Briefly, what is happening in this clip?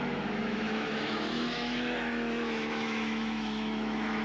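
Saloon race car engines running hard on a dirt oval, their pitch rising and falling as the cars accelerate out of the turns and lift into them.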